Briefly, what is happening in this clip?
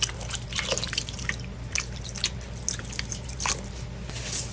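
Lestoil liquid cleaner poured from a bottle onto two sponges in a stainless steel bowl: liquid splashing and dripping, with many small crackling pops of bubbles as it pools and foams.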